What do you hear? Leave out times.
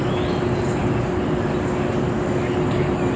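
Outdoor ambience: a steady high-pitched insect drone, with scattered short high bird chirps and a steady low hum underneath.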